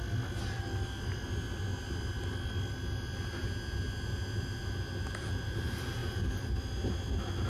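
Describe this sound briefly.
Steady low rumble of a moving Casaralta-built 'piano ribassato' passenger coach, heard from inside, with a faint steady hum above it and a few light clicks.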